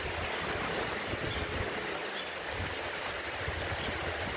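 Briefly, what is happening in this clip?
Steady rain falling on the leaves of mango trees and on wet ground, a continuous hiss, with low rumbles of wind buffeting the microphone now and then.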